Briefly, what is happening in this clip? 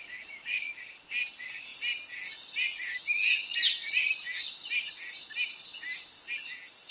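Small songbirds chirping and twittering.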